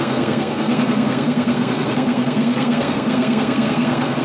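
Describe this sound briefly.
A steady mechanical hum from a running machine, holding a few fixed low pitches.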